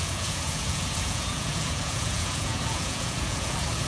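Steady low rumble with a fine hiss over it, from a wok of cockles sizzling in tamarind sauce over a gas burner.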